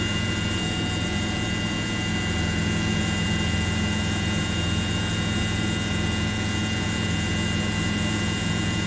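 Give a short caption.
Steady drone of the aircraft carrying the aerial camera: a low hum with several high, fixed whining tones over an even hiss, unchanging in pitch.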